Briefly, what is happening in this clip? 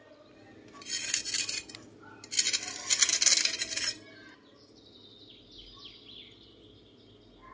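A knife crunching through the crisp, browned crust of a potato frittata on a wooden board: two loud crackling cuts.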